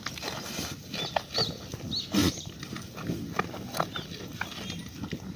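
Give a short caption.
Goats feeding at a wire fence: leafy stalks tearing and crunching.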